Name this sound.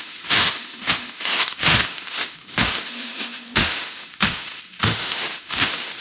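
dry leaves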